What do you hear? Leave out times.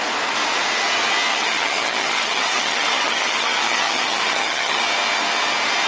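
Industrial wide-belt panel sanding machine running with a loud, steady rushing noise and a faint whine on top.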